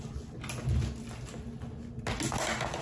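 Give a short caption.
Clicks, rattling and rustling as a leather shoulder strap is unclipped from a handbag.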